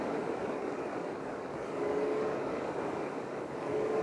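BMW S1000R inline-four engine cruising in sixth gear at about 4,000 rpm, its note rising briefly twice as the throttle is opened and closed, over steady wind and road rush. The exhaust stays well muffled.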